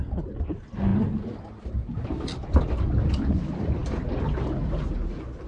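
Wind buffeting the microphone on a small boat at sea, a steady low rumble with scattered knocks and thuds.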